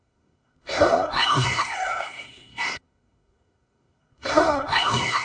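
Two girls crying out "¿Qué?" in shrieks and gasps of fright and surprise as the power comes back on. The outburst comes twice, about a second in and again near the end, with dead silence around each.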